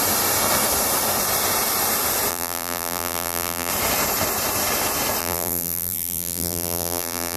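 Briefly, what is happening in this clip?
Air carbon arc gouging: the arc of a copper-coated carbon rod melting steel while a compressed-air jet blows the molten metal away, a loud steady hissing crackle. It dips briefly a few times as the rod moves along the cut. This is the old cracked skin being gouged off a worn excavator bucket.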